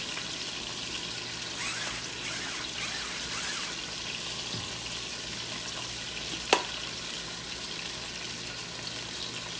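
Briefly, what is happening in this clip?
Chicken thighs sizzling steadily as they sear in oil and butter in a skillet.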